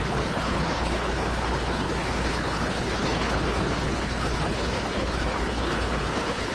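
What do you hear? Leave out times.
Steady noise of wind and rain.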